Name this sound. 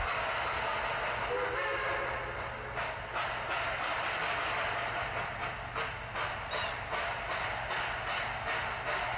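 model train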